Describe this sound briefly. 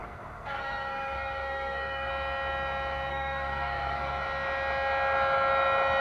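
Bachmann Class 66 model diesel locomotive's sound decoder sounding its two-tone horn.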